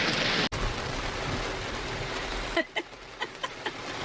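Heavy rain on a car, heard from inside the cabin: a steady hiss with a low rumble. Near the end it turns quieter, with a few sharp clicks.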